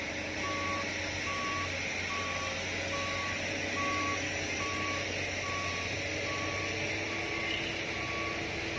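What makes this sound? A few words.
reversing alarm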